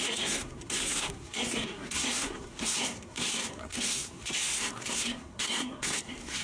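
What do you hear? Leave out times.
A ball of crumpled aluminium foil scraped back and forth over the hot cooking grate of a Weber charcoal kettle grill, cleaning the grate.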